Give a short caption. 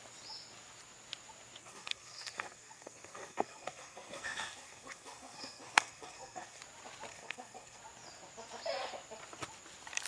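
Fresh banana leaf crinkling and rustling as it is folded and pressed around a whole fish on a wooden board.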